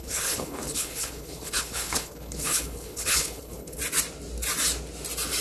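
Kitchen knife shaving thin slices off a Korean radish, a short scraping stroke about twice a second at an uneven pace.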